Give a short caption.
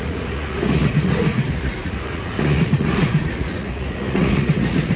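Freight train of trash-container cars rolling past at close range: a steady rumble of steel wheels on the rails with a rhythmic clickety-clack.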